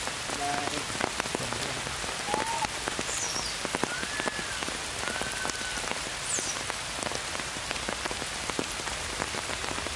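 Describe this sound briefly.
Steady rain: an even hiss of many drops.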